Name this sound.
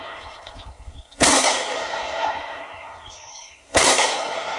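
handgun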